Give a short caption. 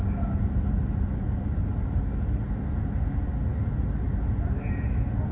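Steady low rumble of a container ship under way at sea, its engine and machinery noise mixed with wind, with a low steady hum running through most of it.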